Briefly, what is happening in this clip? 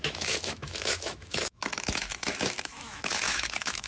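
Slime being squeezed and kneaded by hand. First there are sparse, faint wet pops and clicks.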